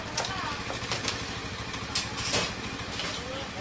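A motorbike engine running at low revs close by, a steady low rumble, with a few sharp clicks over it.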